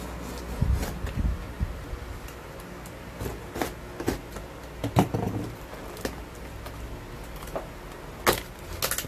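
Cardboard mailing box being cut and pulled open by hand: scattered rustles and crackles of cardboard, a dull knock about a second in, and a couple of sharp snaps near the end as the end flap is torn open.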